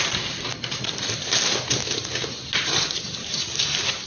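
Rustling and handling noise with a few sharp knocks, one about one and a half seconds in and another near three seconds.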